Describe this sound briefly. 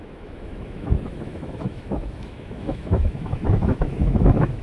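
Strong wind buffeting the microphone over the rumble of surf breaking on the rocks.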